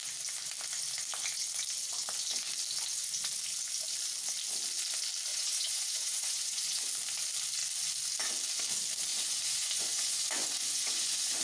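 Cauliflower florets and potato cubes sizzling steadily as they fry in hot mustard oil in a metal kadai, with a spoon scraping and clicking against the pan now and then as they are stirred.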